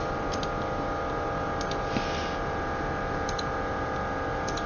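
Computer mouse clicking as CAD commands are picked: four quick double clicks, a second or so apart, over a faint steady electrical hum.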